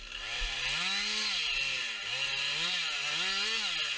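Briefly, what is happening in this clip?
Holzknecht HS 410 chainsaw delimbing a felled spruce.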